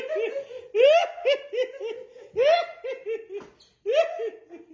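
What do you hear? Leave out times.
Hearty laughter: about five runs of quick, high 'ha' syllables, each syllable falling in pitch, with short pauses between the runs.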